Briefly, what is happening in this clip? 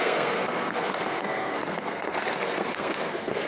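Dense, continuous crackling of many fireworks and firecrackers going off at once, with sharp bangs scattered all through it.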